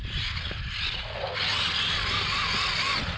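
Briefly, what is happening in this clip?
Brushed electric motor and drivetrain of a Traxxas 1/16 Slash 4x4 RC truck whining as it is driven on concrete, the pitch and loudness rising and falling as the truck speeds up and slows.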